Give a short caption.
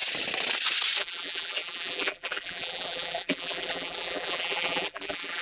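Orbital sander running against a turned cumaru wood bowl: steady hiss with a thin high whine, in several stretches cut off abruptly.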